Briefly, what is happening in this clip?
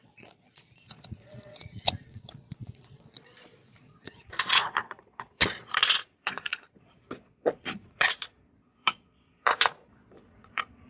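A small screwdriver working screws out of a rusty metal toy-car chassis while metal and plastic parts are pulled off and set down on a wooden table: irregular light clicks, taps and short scrapes.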